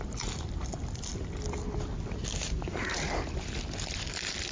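A person chewing and crunching a crispy fried snack. Near the end there are short crackling, tearing sounds as a fried kachori or bread is pulled apart by hand.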